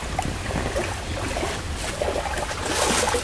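Rustling and soft handling noise as hands pack eels, chili peppers and leaves into a split banana stalk, with a louder rustle about two and a half seconds in, over a steady low rumble.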